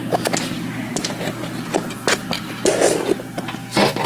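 Handling noise from a camera moving against and inside a speaker cabinet: scattered light knocks and clicks with brief rubbing scrapes, over a steady low hum.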